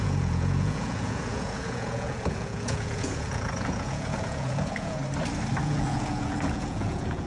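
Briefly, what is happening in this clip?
Engines of old Zamyad (Iranian-built Nissan Junior) pickup trucks revving as they crawl through shallow river water over rocks.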